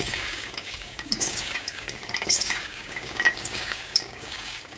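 Gloved hands tossing and squeezing a bowlful of julienned Korean radish (mu) to work in liquid seasoning: an irregular wet rustling and crackling of the shredded strips in a metal bowl.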